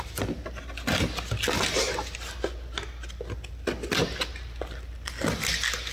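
Packaging being handled and torn open: irregular crinkling and rustling with small clicks and knocks, busiest about a second in and again near the end.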